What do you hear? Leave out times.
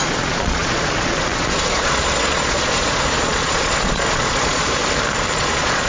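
Chef's knife slicing garlic on a wooden cutting board, light regular taps of the blade.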